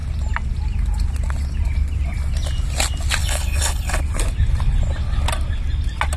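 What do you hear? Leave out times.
Kitchen knife cutting up a whole raw chicken on a steel plate: scattered sharp clicks and taps of the blade against the metal plate.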